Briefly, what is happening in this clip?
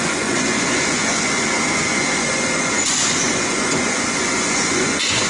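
DEM IC 4520 L-sealer and shrink-tunnel machine running with a steady fan hum.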